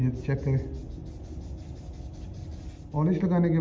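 Aerosol polish spray hissing onto the snooker table's rail in one long burst of about three seconds, then cutting off.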